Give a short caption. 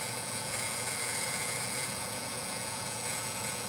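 Handheld gas torch on a yellow fuel cylinder, burning with a steady, even hiss as its flame heats a copper refrigerant tube at a brass access valve for brazing.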